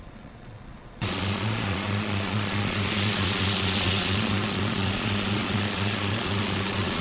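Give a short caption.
Small engine of a turf-grooming machine running steadily as it drags a brush over artificial turf.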